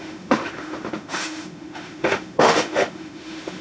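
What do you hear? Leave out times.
Stiff clear plastic blister packaging crackling and scraping as it is handled and pulled out of a trading card box.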